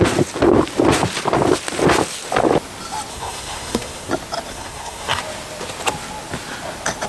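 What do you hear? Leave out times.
Swans calling.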